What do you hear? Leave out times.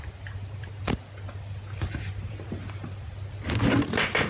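Handling noise from a VHS tape in a clear plastic case: fingers gripping and shifting the case.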